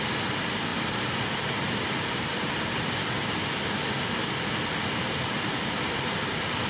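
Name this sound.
waterfall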